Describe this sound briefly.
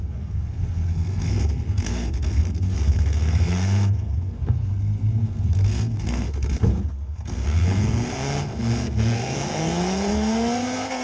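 Demolition derby car's engine revved hard, heard from inside the cab, its pitch climbing and falling again and again as the throttle is worked.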